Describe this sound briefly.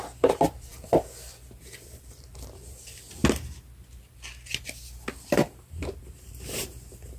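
Unboxing handling noise: a rigid cardboard gift box and a cloth drawstring dust bag being handled, with intermittent rustling, scraping and a few sharper knocks.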